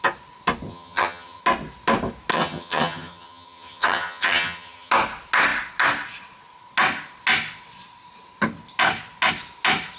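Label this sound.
hammer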